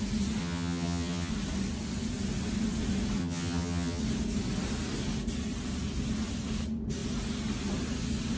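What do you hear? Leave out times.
Compressed-air paint spray gun hissing steadily as it sprays paint.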